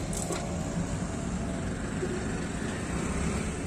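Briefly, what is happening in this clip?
Street ambience of steady traffic noise, with scattered sharp clinks and knocks of serving spoons and plates.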